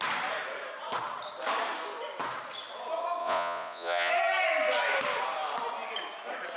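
Volleyball rally in a gym: a string of sharp smacks of hands and arms striking the ball, echoing in the large hall, with players shouting to each other and short high squeaks of shoes on the wooden floor.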